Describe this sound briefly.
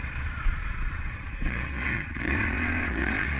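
Honda CRF four-stroke motocross bike engine heard from an onboard camera, revving up and dropping back over and over as the rider accelerates and shifts along a dirt track, with rattling from the bike.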